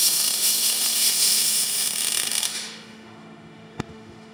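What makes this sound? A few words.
welding arc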